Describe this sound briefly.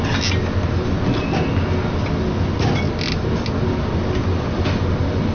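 Gym ambience: a steady low rumble with scattered clicks and a few sharp knocks and clanks.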